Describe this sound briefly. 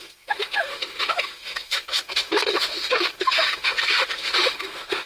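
Hands scrubbing a blackened aluminium cooking pot (sufuria).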